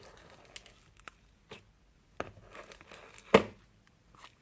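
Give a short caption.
Slime in a plastic palette being poked, squeezed and pulled: scattered crackles and small pops, with two longer stretches of crunching and a few sharp clicks.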